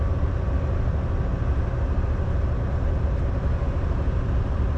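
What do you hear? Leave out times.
Volvo semi truck driving at a steady pace: a constant low diesel engine and road drone with a faint steady whine above it.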